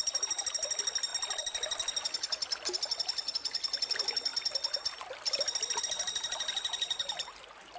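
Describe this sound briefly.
Common flameback woodpecker (pelatuk bawang) calling in long, fast, high-pitched rattling trills, one after another with short gaps.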